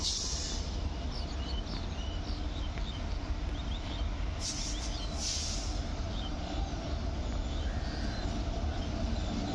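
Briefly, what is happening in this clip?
A long freight train passing close by, hauled by two electric locomotives.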